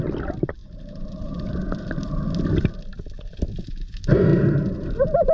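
Water rushing and gurgling around an underwater camera as a freediver swims with a freshly speared fish. Near the end comes a muffled, wavering whoop of the diver's voice, heard through the water.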